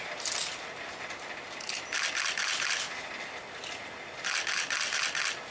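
Short runs of rapid mechanical clicking, about six clicks a second: a brief run at the start and about half a second in, then longer runs around the middle and near the end, over a faint hiss.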